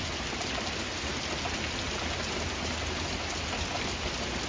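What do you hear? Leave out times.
Steady heavy rain: an even, unbroken hiss dotted with the ticks of individual drops.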